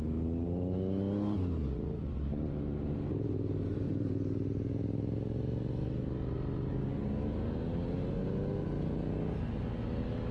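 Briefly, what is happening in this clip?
Motor scooter and motorcycles riding at speed: a steady engine drone with wind rush.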